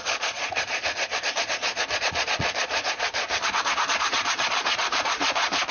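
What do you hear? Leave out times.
Bristle brush scrubbing a sneaker's insole and its lathered upper in rapid, continuous back-and-forth strokes, with a few brief pauses.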